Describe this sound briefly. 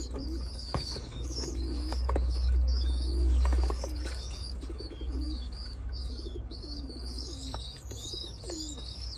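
A group of young racing pigeons (squeakers) at a metal seed trough: a continuous stream of rapid, high-pitched squeaking calls over low cooing, with scattered short clicks of beaks pecking seed against the trough and occasional wing flutters.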